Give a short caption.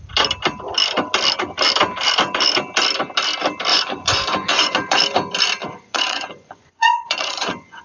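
Half-inch drive ratchet with an 18 mm socket clicking as mounting bolts are tightened down.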